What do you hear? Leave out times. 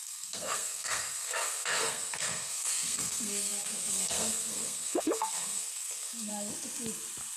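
Garlic and onion sautéing in oil in a pan, with a steady sizzle.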